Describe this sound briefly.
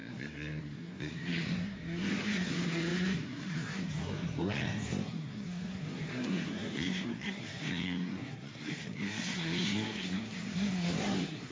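Dirt bike engines revving up and down on a motocross track, the pitch climbing and falling with each throttle and gear change.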